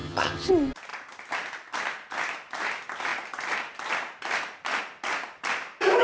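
A brief laugh, then a steady run of soft clap-like strokes, about two and a half a second, for several seconds. Near the end a voice breaks in with a loud, high, wavering cry.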